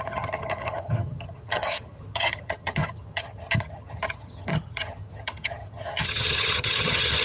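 Sharp metal clicks, taps and scrapes of a welding rod being fitted into the jaws of a homemade spring-loaded electrode holder. About six seconds in, a steady hiss begins.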